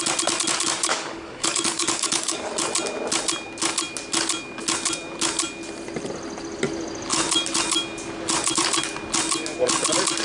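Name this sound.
paintball marker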